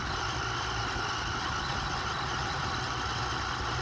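Radio-controlled car driving over grass, its motor and drivetrain giving a steady whir that does not let up.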